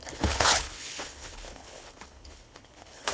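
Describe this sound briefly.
Unwrapping and opening a sealed 2021 Panini Limited Football hobby box: plastic wrap crinkling and tearing, with the cardboard box and its foil-wrapped card packs handled and set down. Scattered rustles with quiet gaps and a few sharp taps.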